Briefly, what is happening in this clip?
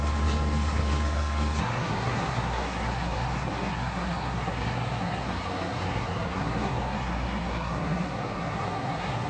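Heavy diesel farm machinery running steadily at a constant engine speed.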